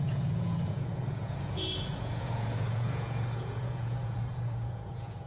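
A steady low mechanical hum, with a short high beep about two seconds in and another near the end.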